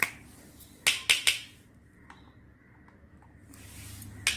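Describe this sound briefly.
Small hard-plastic toy pans clicking and clacking against plastic toy stoves as they are handled and set down.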